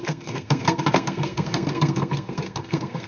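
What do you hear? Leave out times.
Lime half being pressed and twisted back and forth on a plastic hand citrus juicer.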